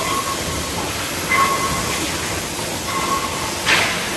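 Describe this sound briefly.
Wooden mallet striking a die-cast aluminium engine block, irregular sharp knocks over a steady machine whine.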